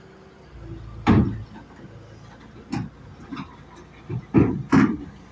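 Heavy metal clanks and knocks from a tracked excavator shifting on a steel lowboy trailer deck, about six of them, with the loudest about half a second in and two more close together near the end. The excavator's diesel engine runs low underneath.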